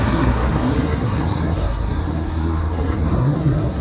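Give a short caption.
Street ambience with a low, steady rumble.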